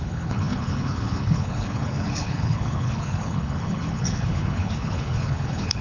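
Crickets chirping: a steady high trill with a faster pulsing line above it, over a low rumble, with a few faint ticks.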